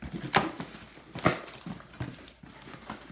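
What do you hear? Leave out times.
Corrugated cardboard shipping box being opened by hand: flaps pulled apart with rustling and scraping cardboard, and a few sharp knocks and cracks.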